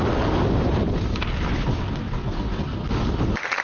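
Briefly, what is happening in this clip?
Wind buffeting the microphone of a snowboarder's action camera as he rides, a loud rumbling rush.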